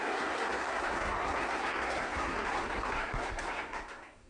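Audience applauding, many hands clapping together, dying away a little after four seconds in.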